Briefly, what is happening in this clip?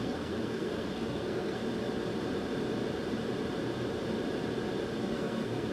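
Steady blowing hiss of a hot air rework station, running evenly while it reflows solder balls onto a GPU memory chip during reballing.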